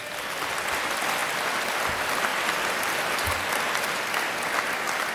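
Conference audience applauding: a steady wash of clapping that starts suddenly and eases slightly near the end.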